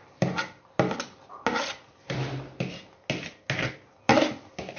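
Metal spoon scraping around the inside of a plastic bowl in short repeated strokes, about two a second, clearing the last moringa leaves out of it.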